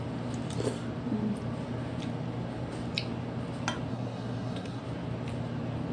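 Chewing and mouth sounds of someone eating soup vegetables and rice, with a few light clicks of a metal spoon against the plate, over a steady low hum.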